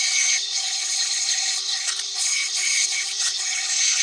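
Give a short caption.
Bench grinder running with a wire wheel, a steady motor hum under a high hiss as the wire bristles scrub a steel tube, the vise's drive screw thread guard, clean of rust.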